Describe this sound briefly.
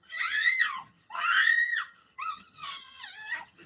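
A baby crying in short, high-pitched whining wails.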